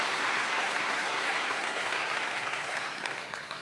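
Large audience of students applauding, the clapping fading steadily away over about four seconds.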